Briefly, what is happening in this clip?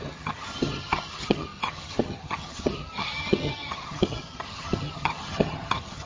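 A flat stick stirring and knocking through thick flour porridge in a black iron pot over a wood fire, an irregular run of dull knocks and scrapes.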